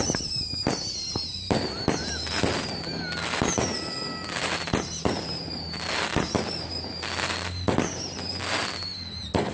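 Showtime 'Magic Crackles' firework cake firing: sharp shots repeat every second or so, each followed by short bursts of crackling stars. A thin high tone slides slowly downward through it.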